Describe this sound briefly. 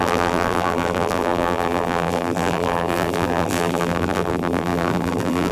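Electric-locomotive-hauled passenger train passing close by: a steady rumble and rush of wheels on rails.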